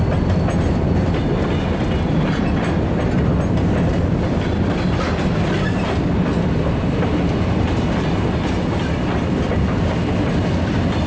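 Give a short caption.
Maryland Midland freight train's cars rolling past, a steady rumble with the steel wheels clicking over the rail joints.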